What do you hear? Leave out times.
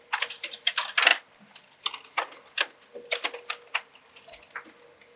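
Irregular clicks and clatter of the Macintosh SE/30's logic board being worked loose and slid out of its metal chassis, the board and metal frame knocking and scraping against each other.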